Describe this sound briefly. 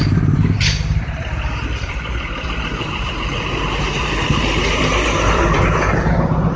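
Road traffic on a hairpin bend.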